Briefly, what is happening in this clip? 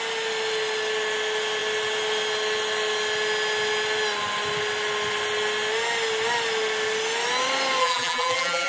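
DeWalt portable thickness planer running as it planes a wooden post: a steady, loud motor whine with the rush of the cutter head.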